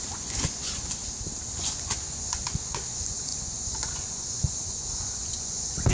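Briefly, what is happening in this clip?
Small splashes and drips of water as plastic toy scoop nets dip into a shallow inflatable pool.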